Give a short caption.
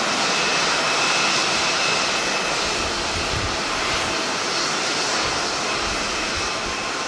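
Jet engines of a Japan Airlines Boeing 737-800, CFM56 turbofans at takeoff thrust.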